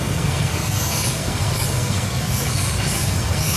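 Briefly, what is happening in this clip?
Small birds chirping.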